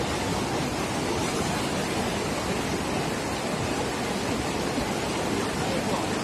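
Steady rushing of a swollen river in flood, an even wash of water noise.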